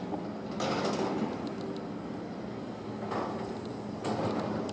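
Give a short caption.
A Sumitomo SC500 crawler crane's engine running steadily, with irregular metallic clanks and scrapes from a suspended steel plate as it is guided by hand against the steel road plates below.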